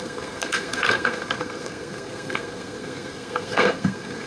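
A few light clicks and taps of hands handling a model steam locomotive and its clear plastic blister tray, in two small clusters about half a second in and near the end.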